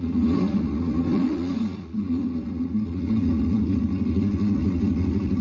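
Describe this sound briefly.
Engine revving: it starts suddenly, swings up and down in pitch several times.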